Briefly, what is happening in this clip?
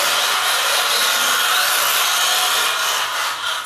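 Rear-wheel-drive mini RC drift car (XRX DPA) sliding sideways on a smooth hard floor, its tyres making a steady scrubbing hiss.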